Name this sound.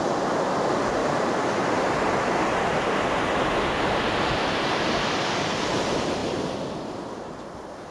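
rushing noise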